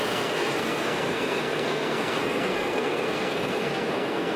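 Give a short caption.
New York City Subway R160B train departing the station and passing close by: the steady, loud noise of steel wheels running on the rails.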